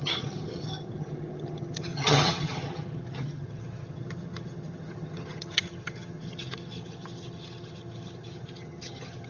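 Construction paper being handled and folded by hand: a short rustle about two seconds in and scattered small clicks and crinkles, over a steady low hum.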